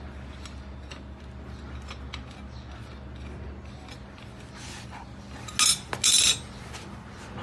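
Chrome steel tube frame parts clicking faintly as they are handled and fitted together, then two loud metallic clanks about half a second apart, a little over five seconds in, as the frame is set down on the concrete floor.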